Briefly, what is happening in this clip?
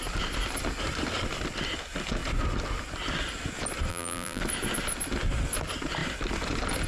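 Mountain bike descending a dirt and root forest trail: tyres rolling over the dirt, with irregular knocks, clicks and rattles of the bike as it goes over roots and bumps.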